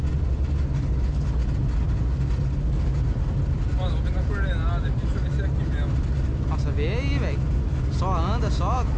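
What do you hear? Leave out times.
Steady, loud rumble of a car driving along a dirt road, heard from inside the cabin.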